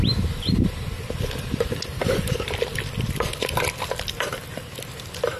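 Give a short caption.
Wooden ladle stirring pork-leg and green papaya soup in a clay pot: water sloshing, with irregular clicks and knocks of the ladle against the pot and the papaya chunks.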